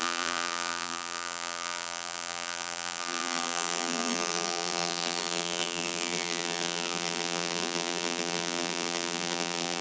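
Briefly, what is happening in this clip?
Vacuum cleaner running steadily for dust extraction on a DIY CNC router.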